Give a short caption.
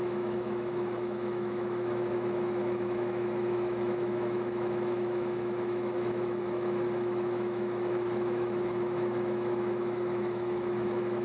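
JET belt and disc sander running with a steady, loud hum while a balsa wood dragster body is sanded on its belt.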